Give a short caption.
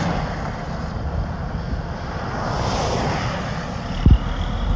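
Diesel engine of a garbage-hauling tractor-trailer running with a deep, steady rumble as the truck comes up and makes a slow, wide turn close by.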